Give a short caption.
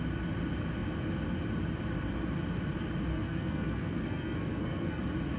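Steady cabin drone of a Boeing 737 MAX 9 in the climb-out after takeoff, heard from a seat over the wing: the CFM LEAP-1B turbofans and rushing air give an even low rumble with faint steady whine tones above it.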